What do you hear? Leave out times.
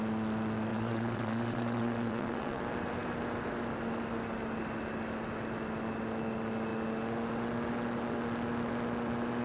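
Radio-controlled SIG Senior model airplane's motor and propeller, heard from a camera on its wing.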